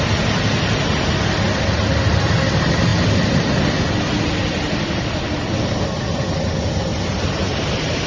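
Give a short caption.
The 'sound of Neptune' from NASA's Voyager spacecraft: the probe's electromagnetic recordings turned into audio, heard as a loud, steady, deep rumbling hiss.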